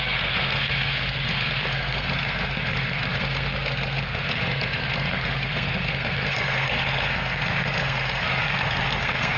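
A 377 cubic inch small-block Chevrolet V8 in a race car, idling steadily on a chassis dyno just after its revs have dropped back. A light rattle joins in about six seconds in.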